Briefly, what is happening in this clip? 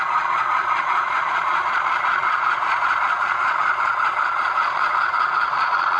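HO-scale Conrail B36-7 model locomotive's sound decoder playing a GE diesel engine sound through its small onboard speaker, running steadily as the model moves slowly past with tank cars.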